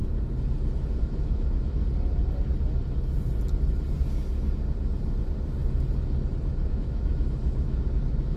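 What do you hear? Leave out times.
Steady low engine rumble on a ferry's enclosed vehicle deck, heard from inside a parked car, with a faint click or two.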